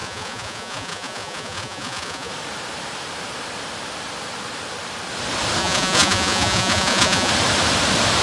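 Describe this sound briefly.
Rushing water of Lucifer Falls.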